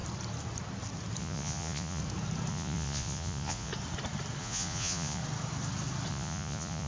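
Crackling and rustling of dry leaf litter as small monkeys move across it, with a few sharper crackles about three and a half and five seconds in, over a steady low wind rumble on the microphone.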